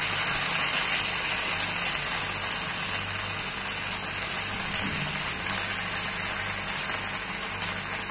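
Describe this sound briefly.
Potato-and-poha batter sizzling in oil on a hot flat griddle.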